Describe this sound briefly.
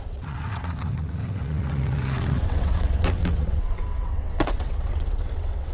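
Skateboard riding on asphalt and concrete.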